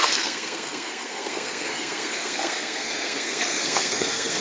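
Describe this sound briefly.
Shallow rocky stream running steadily over stones.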